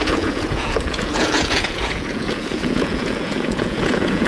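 Mountain bike rolling fast down a dirt and stone trail: tyres rumbling over the ground with frequent rattles and knocks from the bike, and wind rushing over the camera microphone.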